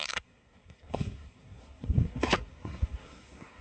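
Handling noise from a phone being moved around by hand: a short rustle at the very start, then low muffled bumps and rustles about one and two seconds in as it brushes against a fleece blanket and a leather couch.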